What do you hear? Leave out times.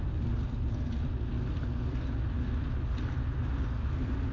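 Steady low rumble of wind on the microphone and bicycle tyres rolling on asphalt during a ride.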